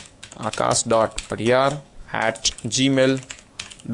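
Typing on a computer keyboard, quick short clicks, with a man talking in short phrases between and over the keystrokes.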